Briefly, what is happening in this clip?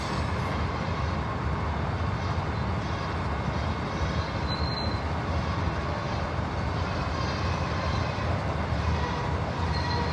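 Union Pacific diesel locomotives and train rumbling steadily as the train backs slowly through the yard.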